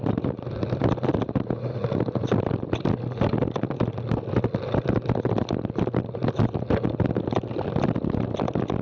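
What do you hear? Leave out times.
Mountain bike riding fast over rough, stony gravel track, heard from an action camera mounted on the bike: tyres crunching over stones and the bike and camera rattling with constant small knocks, with wind rushing over the microphone.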